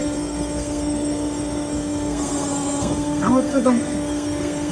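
Steady hum from a 3-ton hydraulic press, one unchanging low tone, with a single sharp click near the end.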